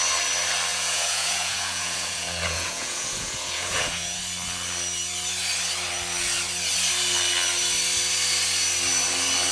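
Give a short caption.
ALIGN T-Rex 500 Pro DFC electric RC helicopter in flight: the high steady whine of its brushless motor and drive gears over the rotor noise. Pitch and loudness swell and sweep a few times as it moves about.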